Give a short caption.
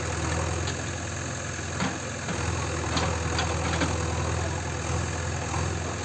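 JCB 3DX backhoe loader's diesel engine running steadily as its backhoe arm works through a heap of clay-house rubble, with scattered knocks and clatter from the bucket and falling clods.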